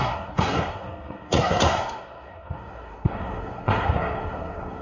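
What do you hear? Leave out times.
Small-arms gunfire firing blanks.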